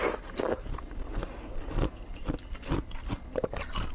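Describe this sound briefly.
Close-miked eating of slush ice from a frozen plastic water bottle.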